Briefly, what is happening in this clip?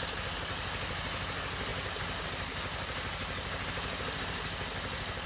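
Onan B43G air-cooled opposed two-cylinder engine running.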